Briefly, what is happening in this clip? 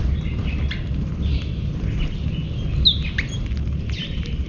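A flock of small seed-eating birds chirping and calling while feeding.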